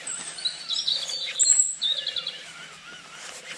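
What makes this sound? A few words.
bird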